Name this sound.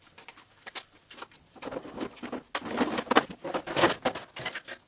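dryer parts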